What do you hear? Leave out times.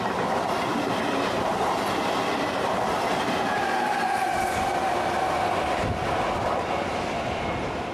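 A regional passenger train of coaches with a locomotive runs close by along the platform, its wheels clattering over the rail joints.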